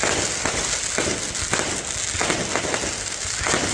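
Aerial fireworks going off in quick, uneven succession: about a dozen sharp bangs and pops over a crackling haze.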